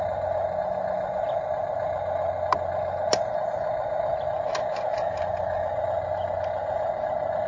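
Small plastic toy trash bins handled and set down by hand, giving a few sharp plastic clicks, over a steady, unidentified hum.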